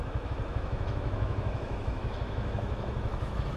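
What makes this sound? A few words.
motorcycle engine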